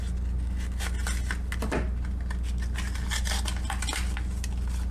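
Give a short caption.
Paper-card and plastic blister packaging of a fishing swim jig being torn open and handled: tearing, crinkling and scattered sharp clicks as the lure is pulled free, over a steady low hum.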